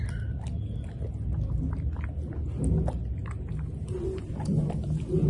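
Golden retriever puppy chewing and biting soft papaya chunks off a plate, a run of short mouth clicks and smacks. A low steady drone comes in about halfway and is loudest near the end.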